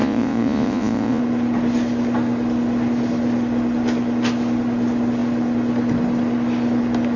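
A steady low hum holding one pitch, with a fainter tone an octave below it, and a few faint light clicks over it.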